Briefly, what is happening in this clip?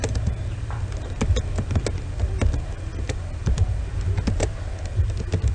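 Computer keyboard keys clicking in irregular keystrokes as a command is typed.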